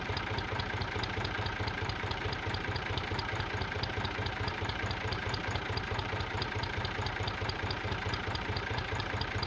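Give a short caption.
Steady engine idle with a fast, even chugging pulse, like a tractor engine, running unchanged.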